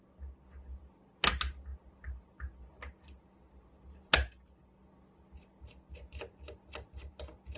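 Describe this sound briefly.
Small steel parts of a vintage electric soldering iron clinking and clicking as hex nuts are fitted and tightened with a spanner on the barrel and perforated heat shield.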